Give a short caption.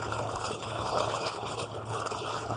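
Clear plastic wrapping crinkling and crackling as it is handled and pulled off a small collectible figure, with scattered sharper clicks and a steady low hum underneath.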